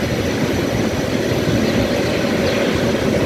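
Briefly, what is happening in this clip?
Steady rumble of an ATR 72-500 turboprop cabin.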